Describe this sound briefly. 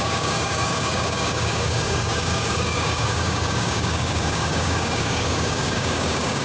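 Chevrolet Silverado 2500HD pickup's engine idling steadily, heard close up with the hood open.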